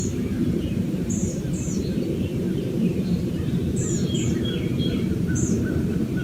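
Birds chirping: short, high chirps every second or two, with a few lower notes in the middle, over a steady low outdoor rumble.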